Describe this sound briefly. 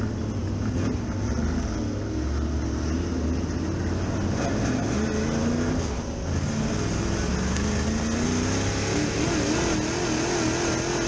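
Dirt late model's GM 604 crate small-block V8, heard from inside the cockpit.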